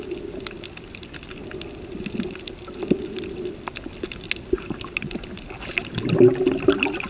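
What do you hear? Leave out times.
Muffled underwater ambience picked up by a camera filming underwater.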